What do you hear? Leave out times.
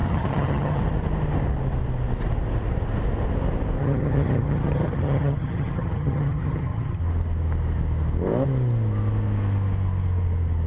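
Leyland Mini Clubman's A-series four-cylinder engine driven hard on a sprint run, its note rising and dropping with gear changes over wind and road noise.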